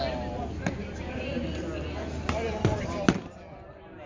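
Padded foam swords striking round shields and fighters in sword-and-shield sparring: four sharp knocks spread out, the loudest near the end.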